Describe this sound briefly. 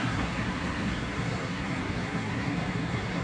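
Steady low rumble of a Czech class 814 diesel railcar's engine running at a standstill.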